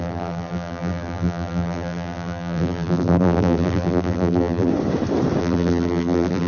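Wind buffeting the microphone in a steady rough rush, which turns louder and gustier about three seconds in.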